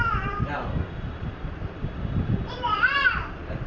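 Toddler's high-pitched excited squeals, twice: one falling in pitch right at the start and another rising and falling about three seconds in.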